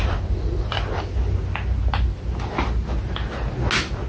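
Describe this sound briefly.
Small scattered clicks and scrapes of pliers and cutters working a connector out of a stove control switch.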